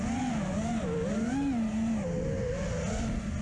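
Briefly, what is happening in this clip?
FPV quadcopter's motors and propellers whining, the pitch wavering up and down as the throttle is worked, over low wind rumble on the onboard camera's microphone.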